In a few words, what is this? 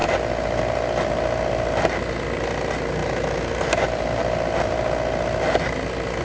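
laser engraver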